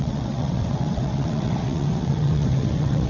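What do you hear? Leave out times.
A motor engine running steadily in the background.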